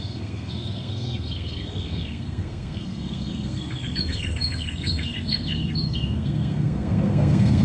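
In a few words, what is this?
birds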